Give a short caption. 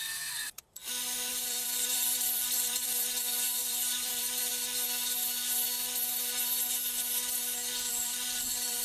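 A small bandsaw runs, cutting a teakwood wheel blank round. A sudden change brings in a disc sander's steady motor hum with the rasp of the wheel's edge being sanded against the disc.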